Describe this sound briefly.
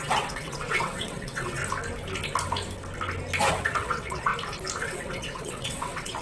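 Kitchen knife scraping the seeds and pulp out of a hollowed tomato.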